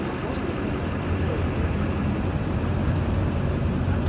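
A vehicle engine idling steadily: a constant low hum under even street background noise.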